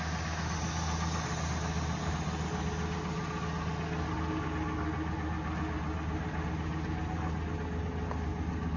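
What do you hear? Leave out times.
A vehicle engine running steadily with a low, even hum.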